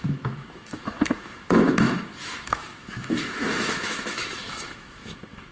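Several taps and knocks with some rustling, the loudest a sharp pair close together about one and a half seconds in.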